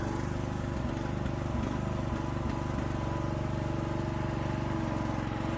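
Sears Craftsman riding mower's 15 hp single-cylinder Briggs & Stratton engine running steadily, freshly started, with an even rapid firing pulse.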